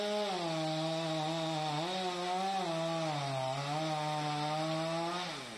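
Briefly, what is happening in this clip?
Chainsaw cutting through a coconut palm trunk.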